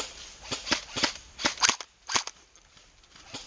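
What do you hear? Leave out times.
M4-style airsoft electric rifle firing.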